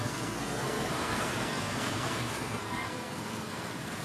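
Steady background noise with a low rumble and no distinct events, like distant road traffic.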